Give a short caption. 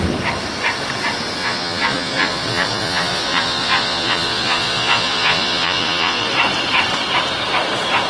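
0 gauge model steam train running past.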